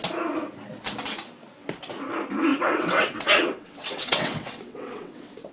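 Dog sounds in short, irregular bursts, loudest a little past halfway.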